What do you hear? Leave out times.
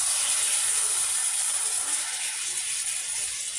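A few knife strokes and knocks on a plastic cutting board.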